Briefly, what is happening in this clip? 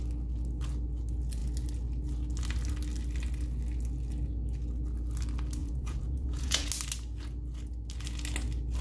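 Floam slime worked by hand, stretched, squished and pressed flat.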